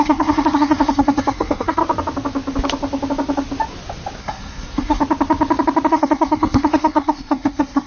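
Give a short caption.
Ferret dooking.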